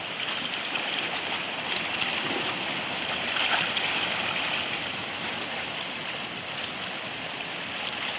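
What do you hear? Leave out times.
Small sea waves washing and splashing around rocks in shallow water.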